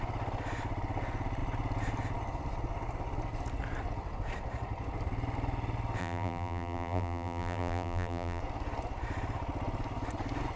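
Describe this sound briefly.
Adventure motorcycle engine running steadily under way on an off-road trail.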